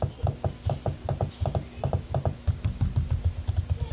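HP Omen 15 laptop trackpad being clicked over and over, a quick run of quiet, short clicks, about five or six a second. The pad sits firmly in the chassis, so the clicks are clean, without rattle.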